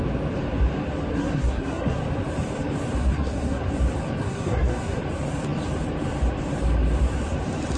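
A cloth rubbing back and forth along a Remington 1100 shotgun's steel barrel in repeated strokes, with a few light handling bumps. The cloth is working the barrel while cold bluing solution is applied.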